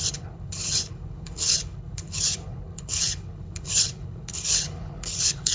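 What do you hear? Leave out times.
400-grit sandpaper wrapped around a pen, wetted with dish soap, stroked along the recurved edge of a steel boning knife.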